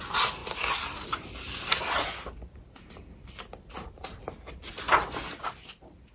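Pages of a glue-bound paperback colouring book being turned and smoothed flat by hand: soft paper rustling, busiest over the first two and a half seconds, with another brief rustle about five seconds in.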